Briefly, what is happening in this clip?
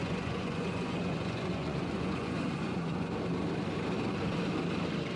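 Concrete Genie floor grinder running steadily, its grinding head working across a concrete floor to strip glue and mastic.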